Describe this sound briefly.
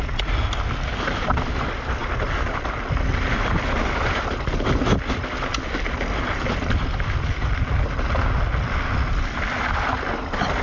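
Wind buffeting the helmet-camera microphone as an e-mountain bike descends a dirt trail, with tyre noise on the dirt and frequent clicks and knocks from the bike rattling over rocks and roots.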